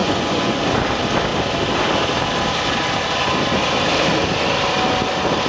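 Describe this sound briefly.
Rimu portable sawmill driven by a 27 hp twin-cylinder Kohler petrol engine, running steadily under load while the saw cuts through a cypress macrocarpa log.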